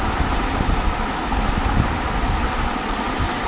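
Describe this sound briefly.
Steady background noise with an uneven low rumble underneath and a faint steady hum, picked up by an open microphone.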